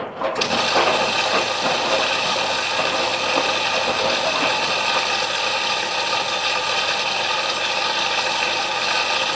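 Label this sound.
washing machine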